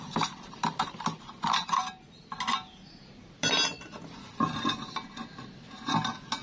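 Thin galvanized steel square tubing being handled by hand: irregular light metallic taps and clinks as a cut-out section of the tube wall is worked loose and lifted out, with a louder ringing clank about three and a half seconds in and a run of clattering near the end.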